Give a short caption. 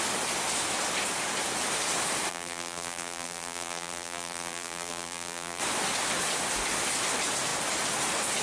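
Steady rain falling on broad leaves, with drops dripping from the foliage.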